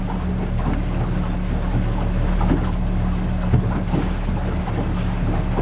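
Outboard motor running steadily at cruising speed, with water slapping and splashing against a small boat's hull at irregular intervals and some wind on the microphone.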